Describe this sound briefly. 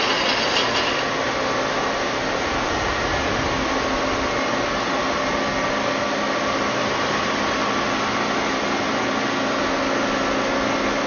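Unify UNION-50A thread rolling machine running steadily, a hum of several tones over a hiss.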